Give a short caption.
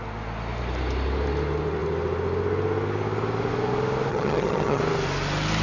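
Sports cars, a Nissan 350Z's V6 first, accelerating hard away one after another. Each engine note climbs in pitch through the revs and steps down at every gear change. The loudest pull comes late and cuts off suddenly.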